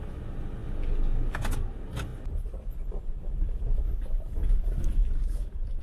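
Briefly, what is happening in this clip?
Jeep Wrangler driving over a rough gravel and rock track, heard from inside the cab: the engine running low under heavy tyre and road noise, with a few sharp knocks from the uneven surface.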